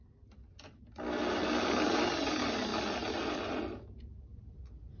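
Power drill motor running for about three seconds, spinning the brass head of a 12 gauge shotgun shell mounted on a hex bit extension, starting and stopping abruptly after a light click.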